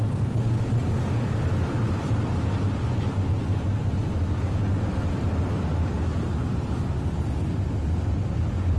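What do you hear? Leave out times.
Freight wagons of a long PKP Cargo goods train rolling past at a steady speed.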